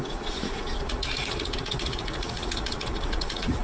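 Laptop keyboard keys, the Esc key among them, pressed over and over: a quick run of light plastic clicks, with a duller knock near the end.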